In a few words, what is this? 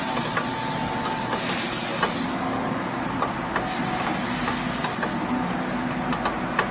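wrench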